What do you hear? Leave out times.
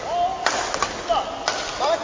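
Badminton rally.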